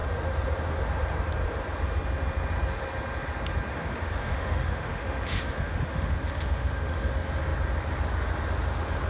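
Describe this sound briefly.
Low, steady rumble from an Amtrak passenger train headed by two GE P42 diesel locomotives, with a faint steady whine over it. A few brief clicks come through.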